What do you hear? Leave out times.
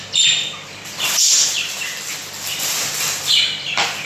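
Serrated knife sawing through the crusts of bread rolls on a plastic cutting board.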